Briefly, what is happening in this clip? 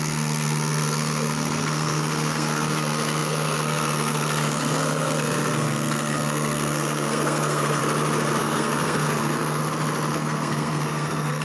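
Mahindra Yuvo 575 DI tractor's four-cylinder diesel engine running steadily under load while it pulls a rotary tiller through dry soil, with an even, unchanging drone.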